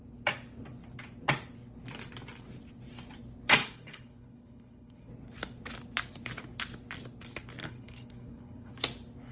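A tarot deck being handled and shuffled: irregular light clicks and slaps of cards, a few of them sharper, with a quicker run of clicks in the second half.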